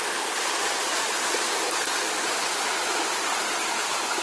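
Small rocky mountain creek running over stones: a steady rush of water.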